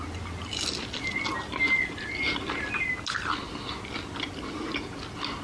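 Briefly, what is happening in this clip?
Close-miked chewing of a mouthful of fried egg: soft wet smacking and small mouth clicks.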